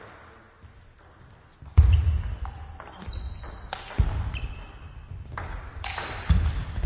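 Table tennis rally in a sports hall: the ball clicks off bats and table, rubber-soled shoes squeak on the hall floor, and footwork thuds. It starts about one and a half seconds in, after a quieter lead-in.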